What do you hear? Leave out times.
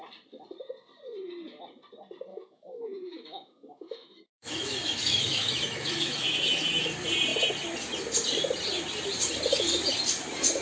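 Pigeons cooing over and over, each coo a short falling call.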